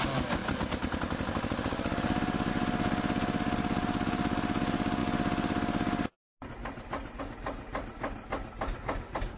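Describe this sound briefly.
Diesel tractor engine running.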